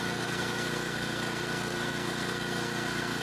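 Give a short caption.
Small engine running steadily at constant speed, with a steady high whine on top.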